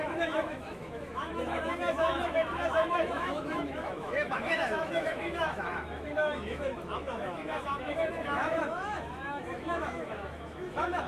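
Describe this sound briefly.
Overlapping voices of press photographers chattering and calling out.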